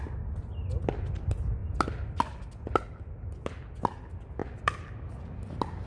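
A pickleball rally: about ten sharp, hollow pocks of paddles striking the plastic ball and the ball bouncing on the hard court, a half to one second apart.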